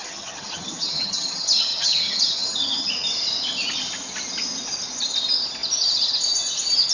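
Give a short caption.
Middle spotted woodpecker nestlings begging from the nest hole in the tree.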